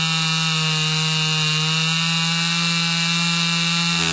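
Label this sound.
chainsaw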